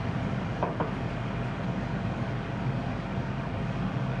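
Pork intestines braising in a frying pan, giving a steady sizzling hiss, with two brief squeaks about a second in.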